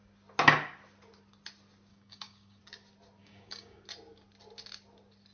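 Thin iron wire clicking and ticking against a wooden form as the wrapped wire heart is pressed and pried off with the fingers, with one louder metallic clack about half a second in.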